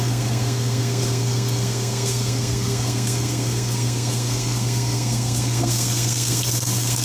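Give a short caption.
Dishwasher drain pump running with a steady low hum, pumping out sudsy water left by too much regular dish soap.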